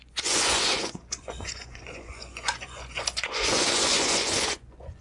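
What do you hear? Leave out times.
A person eating thick spicy seafood ramyun noodles: wet chewing with many small clicks, broken by about four longer slurps of noodles and broth from a large spoon.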